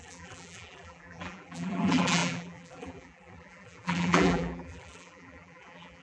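Wardrobe doors being pushed shut by hand: a sliding rumble about two seconds in, then a thump as a door closes about four seconds in.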